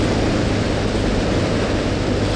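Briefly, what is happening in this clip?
Genuine Buddy 150cc scooter engine idling.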